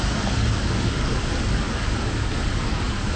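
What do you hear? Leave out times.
City street traffic: a steady rumble of passing cars and buses.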